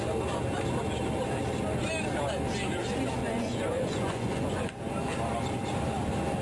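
Steady airliner cabin noise, with indistinct voices of people talking over it; the noise dips briefly about four and a half seconds in.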